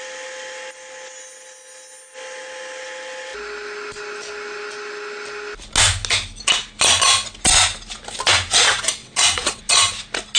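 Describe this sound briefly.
Aluminium sheet pieces being set down and moved about on a perforated steel welding table, giving a series of sharp metallic clanks and taps.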